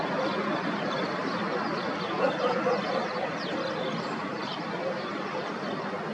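Steady outdoor background noise with a few faint, high bird chirps near the middle and a single soft knock about two and a half seconds in.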